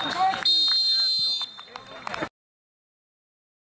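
Referee's whistle signalling half-time: a brief blast, then a long, high, steady blast of about a second, over players' voices.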